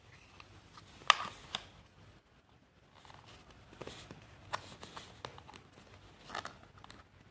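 Hard plastic side cover of a racing-style chair being handled and pressed onto the seat frame: scattered short clicks and knocks, the sharpest about a second in.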